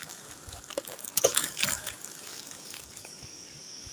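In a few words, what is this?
dry straw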